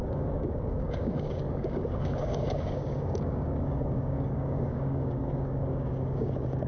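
Hobie Outback kayak moving across choppy water: a steady rush of wind and water against the hull, with a steady low hum underneath.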